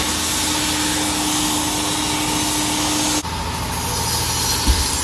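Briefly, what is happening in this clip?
Abrasive blast cabinet running.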